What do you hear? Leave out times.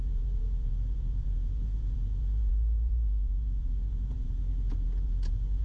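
HSV Clubsport's supercharged 6.2-litre LSA V8 rumbling at low speed, heard from inside the cabin.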